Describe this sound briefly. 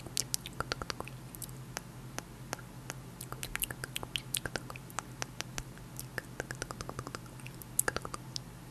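Close-miked ASMR mouth sounds.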